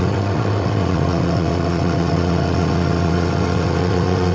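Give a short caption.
Yamaha MT-10's crossplane-crank inline-four with an Akrapovič exhaust running at steady riding revs.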